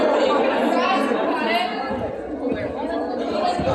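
Chatter of several voices echoing in a large gymnasium, with a few soft thumps near the end.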